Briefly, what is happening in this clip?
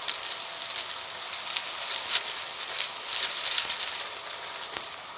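Dry, crunchy debris crackling and ticking as an upright vacuum cleaner sucks it up off carpet, with the motor muffled.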